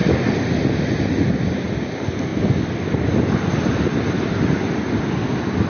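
Wind buffeting the microphone in a steady low rumble, with surf from a heavy swell breaking on the beach.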